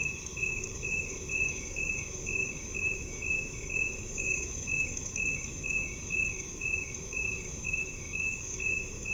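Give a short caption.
A cricket chirping, slowed to half speed.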